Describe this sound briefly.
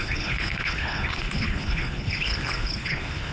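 Forest ambience: insects keep up a steady, evenly pulsing high buzz while birds call.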